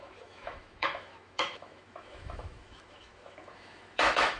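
Wooden spatula stirring a thick cream sauce in a non-stick frying pan, with soft scraping and two sharp knocks against the pan. Near the end comes a quick run of louder knocks.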